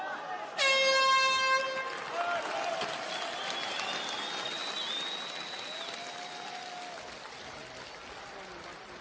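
End-of-round horn sounding one steady blast of about a second, marking the end of the round. It is followed by arena crowd noise that slowly fades.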